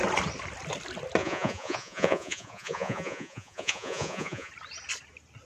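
Water splashing and dripping, with irregular knocks and clatter, as a crab trap is handled over the side of a small boat; the sounds die down near the end.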